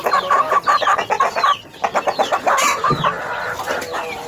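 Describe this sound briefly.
A flock of chickens clucking close up, in quick runs of calls that swell and fade, with several sharp knocks among them.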